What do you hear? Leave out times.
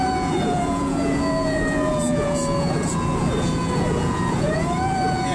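Fire engine siren wailing, heard from inside the cab.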